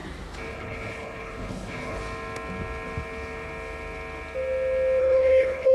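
A soft held chord of sustained instrument tones. It enters about half a second in and holds steady, then a louder note swells in about four and a half seconds in and another joins near the end, as a slow opening of a jazz piece.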